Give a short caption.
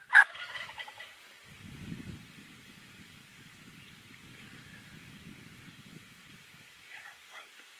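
Wild turkey calling in three bursts.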